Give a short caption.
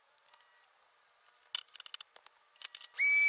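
Dremel rotary tool with a cutoff wheel cutting into the metal crimp collar of a pressure washer hose fitting. The high-pitched whine comes in several bursts, its pitch repeatedly dipping and recovering as the wheel bites. A few light clicks fall in the pauses between cuts.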